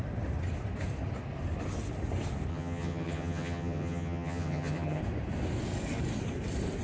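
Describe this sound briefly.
Freight train rolling past at close range: a steady rumble of steel wheels on rail from boxcars and covered hoppers, with a stream of short wheel clicks and clacks.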